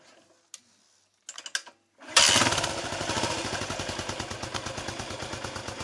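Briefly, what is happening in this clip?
1979 Yamaha XT 500's single-cylinder four-stroke engine kick-started.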